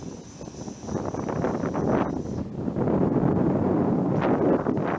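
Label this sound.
jet airliner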